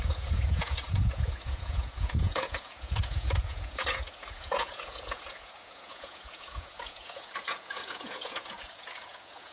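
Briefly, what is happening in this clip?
Water running from the tap of a plastic water tank into a plastic bucket, with scattered knocks and clinks as the bucket and a spoon are handled.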